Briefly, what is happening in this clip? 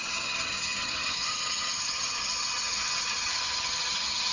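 Laguna 14-inch bandsaw running while its blade cuts a freehand curve through a thin pine veneer.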